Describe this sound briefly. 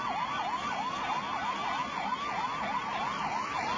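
Emergency vehicle siren sounding a fast yelp.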